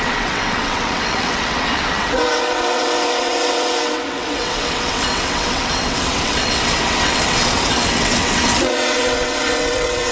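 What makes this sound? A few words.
train horn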